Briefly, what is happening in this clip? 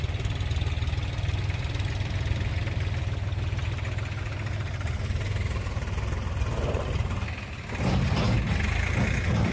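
Farm tractor diesel engines running steadily, at idle and pulling loaded trolleys.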